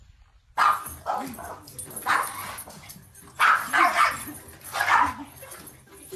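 A dog barking repeatedly, about six short barks starting about half a second in.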